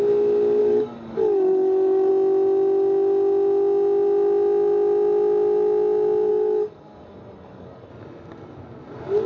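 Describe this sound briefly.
Mazda MX-5 RF's 2.0-litre four-cylinder engine under load at steady high revs.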